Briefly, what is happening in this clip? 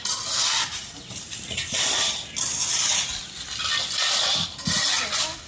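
Building materials being handled on a construction site.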